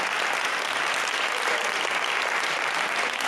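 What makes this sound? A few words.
applause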